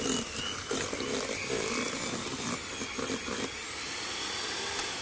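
Electric hand mixer running, its beaters creaming butter and sugar in a stainless steel bowl. The motor whine rises as it starts, holds steady with a few clicks of the beaters against the bowl, and winds down near the end.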